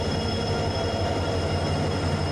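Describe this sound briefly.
Passenger train with LHB coaches rolling slowly past along a platform as it arrives, with a steady rumble and low hum.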